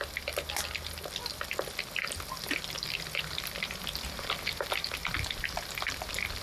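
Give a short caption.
Battered vegetables deep-frying in hot oil in a wok, a dense crackling sizzle with many small pops.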